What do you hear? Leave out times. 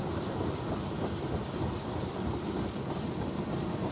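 Cars of a mixed freight train rolling steadily past: a continuous rumble and clatter of steel wheels on the rails.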